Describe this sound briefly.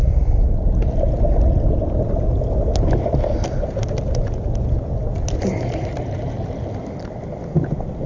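Steady low rumble of wind on the microphone and water around a small fishing boat.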